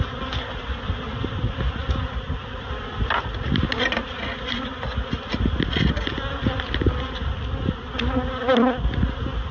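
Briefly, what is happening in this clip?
Honeybee colony buzzing, a steady dense hum of many bees.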